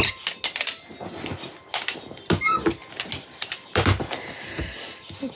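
Handling of a clear acrylic brayer and card on a cutting mat: scattered light clicks and taps, with one louder knock about three and a half seconds in.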